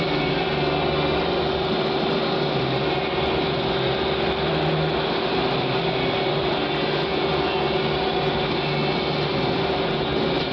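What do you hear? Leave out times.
Electric hoist motor raising the scoreclock, running as a steady mechanical drone with a constant hum.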